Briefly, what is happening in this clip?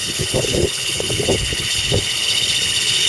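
Electric motor and gearbox of a radio-controlled 6x6 scale crawler truck whining steadily as it crawls.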